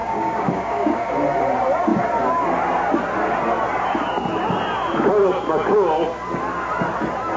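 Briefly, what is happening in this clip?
Football crowd in the stands: many spectators talking and calling out over one another, overlapping voices with no single clear speaker.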